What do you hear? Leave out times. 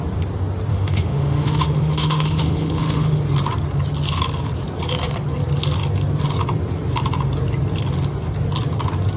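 Close-up chewing of crispy fried chicken.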